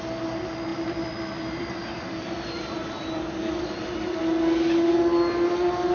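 Eachine E129 micro RC helicopter in flight: its motor and rotor give a steady buzzing whine that wavers slightly in pitch and grows louder about two-thirds of the way through.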